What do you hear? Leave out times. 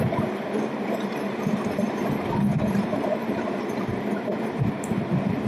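Uneven low rumble of wind buffeting the microphone as it moves along an asphalt road, with occasional soft thumps.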